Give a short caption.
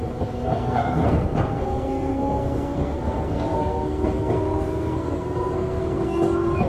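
Tobu 8000 series motor car (MoHa 8850) accelerating.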